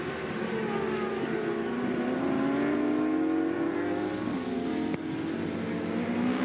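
Racing superbike engines at high revs, pitch falling and climbing as the riders brake, shift and accelerate, with an abrupt change in the engine note about five seconds in.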